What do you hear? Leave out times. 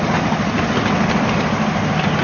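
Petrol-hydraulic miniature railway locomotive running steadily as it hauls the train.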